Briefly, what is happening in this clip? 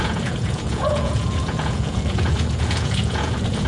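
Cooking pan sounds: scattered clicks and knocks of a utensil against the pan over a low steady rumble, while ingredients are added to the sauce.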